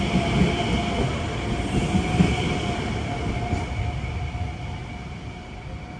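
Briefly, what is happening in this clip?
LIRR M9 electric multiple-unit train accelerating out of the station, its traction motors whining in several tones that climb slowly in pitch over the rumble of steel wheels on rail.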